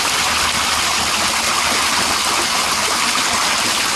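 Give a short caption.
A small stream of rainwater runoff trickling and splashing down an earth bank on its way under a dirt road. The sound is a steady rush of running water.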